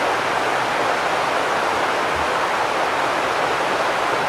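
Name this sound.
river water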